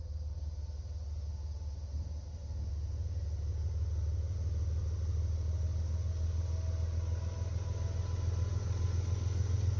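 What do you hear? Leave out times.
GE ES40DC diesel locomotive's GEVO-12 engine working under throttle as it hauls a freight train toward the listener.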